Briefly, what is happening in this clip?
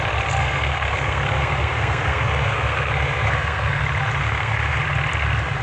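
A low, steady engine-like rumble.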